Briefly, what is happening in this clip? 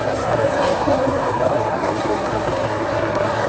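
Horizontal boring mill running steadily as it mills a steel weldment, a continuous machine hum of spindle gearing and cutting.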